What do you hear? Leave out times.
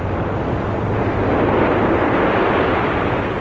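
Sea waves and wind.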